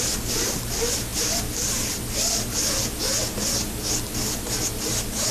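Foam brush swishing back and forth over the faceted drills of a diamond painting, spreading sealant: a scratchy rubbing in quick, even strokes, a few a second.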